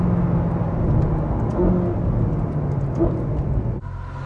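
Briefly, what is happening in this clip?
Ferrari 458 Spider's naturally aspirated V8, heard from inside the cabin.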